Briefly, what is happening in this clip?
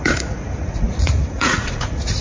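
Pickleball rally.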